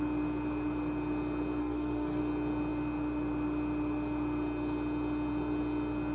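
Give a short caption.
Jacuzzi running: a steady motor hum with one strong low tone over an even wash of churning water, unchanging throughout.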